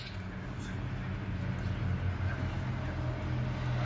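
A steady low mechanical hum, with a single sharp click just after the start.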